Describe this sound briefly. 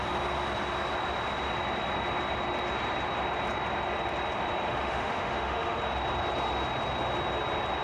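Boeing 747 freighter's four turbofan engines running at taxi power: a steady, loud jet roar.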